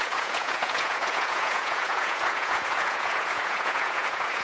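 A lecture-hall audience applauding at the end of a talk: many people clapping together, beginning just after the speaker's closing "thanks" and keeping up steadily.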